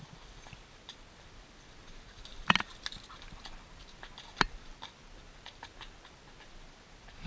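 Horse walking a rocky, brushy trail: irregular clicks and knocks of hooves on stones and brush scraping past, with two sharper knocks about three and four and a half seconds in.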